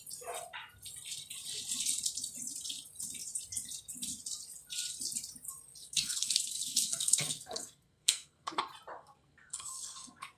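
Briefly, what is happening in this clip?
Water splashing and pouring in uneven spurts that stop and start.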